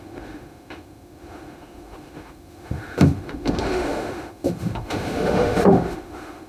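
Bifold closet doors being pulled open: a click, then the doors sliding and rattling along their track, ending in a sharp knock as they fold back, about five and a half seconds in.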